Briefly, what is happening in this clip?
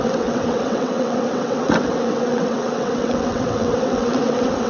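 Steady hum of many honeybees from a freshly installed package, buzzing in flight around the open hive.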